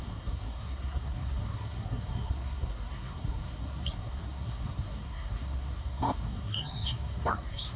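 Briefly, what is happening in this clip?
Steady chirring of crickets over a low rumble, with a few short, high, downward-sliding peeps from a chick and a few sharp knocks.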